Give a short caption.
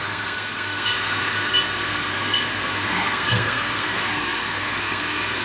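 2005 Haas Mini Mill CNC vertical mill running with a steady machine hum and whine.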